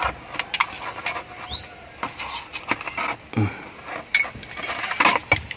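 Metal clicks and knocks from a car seat-belt retractor being taken apart by hand, its steel housing plates knocking together, with the loudest knock about five seconds in. A bird gives one short rising chirp about two seconds in.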